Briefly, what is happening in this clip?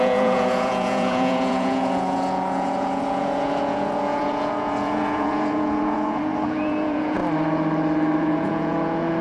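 Racing car engines under hard acceleration on a circuit.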